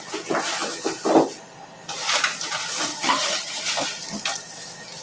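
Frozen sacolés (ice pops in plastic bags) rustling and knocking lightly as they are taken from a freezer and packed into an ice-cream cart's cold box, in a string of irregular handling noises.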